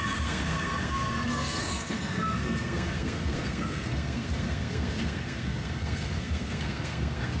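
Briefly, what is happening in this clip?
Freight train rolling through a station: a steady rumble of wagons, with wheels clattering over rail joints and squealing now and then.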